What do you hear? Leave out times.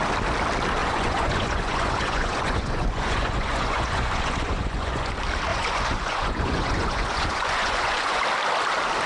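Small waves lapping and washing over shallow water along a sandy shore, with wind buffeting the microphone.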